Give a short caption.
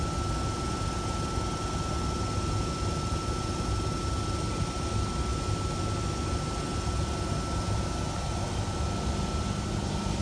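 Electric double-deck train standing at the platform, its equipment giving off a steady low hum and a thin steady whine.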